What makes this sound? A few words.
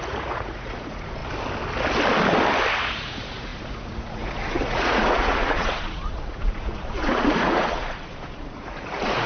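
ocean waves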